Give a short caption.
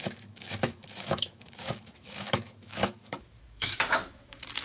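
Slime being pressed and squished by hand, including a textured bead-filled crunchy slime.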